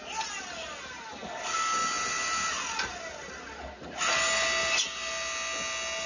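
Log-splitter forging press running: its motor and hydraulic pump make a steady whine that slides down and back up in pitch several times as the ram presses hot steel and retracts. There is a sharp click a little past halfway.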